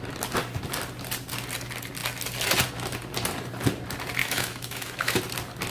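Plastic zip-top bag and parchment paper crinkling in irregular rustles as frozen chocolate whips are peeled off the paper and dropped into the bag.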